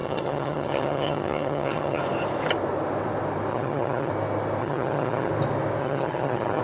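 Steady road and engine noise of a moving car, heard inside its cabin, with a low, even hum. There are a few faint ticks in the first three seconds and one sharp click just before three seconds in.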